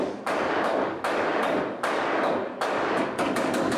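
Hand hammer striking the sheet-steel body panels under the rear quarter of a 1950 Ford, each blow ringing briefly. The strikes come irregularly at first, then a fast run of lighter taps follows about three seconds in.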